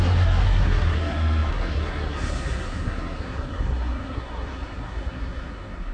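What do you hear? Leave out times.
A heavy vehicle, such as a bus or truck, running past out of sight.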